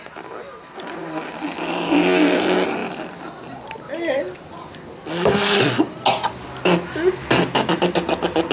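A woman's disgusted groaning and gagging as she swallows raw egg, with a sudden loud sputter about halfway through, followed by a fast run of laughter.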